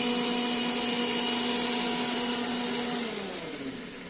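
Mixer grinder motor running at full speed, blending the cooked tamarind-jaggery water in its steel jar with a steady whine. About three seconds in it is switched off, and the whine falls in pitch and fades as the motor spins down.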